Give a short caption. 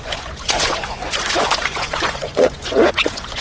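Shallow water splashing and sloshing around rubber boots as a man shifts his feet and pulls a wet, water-filled thermo boot off his foot.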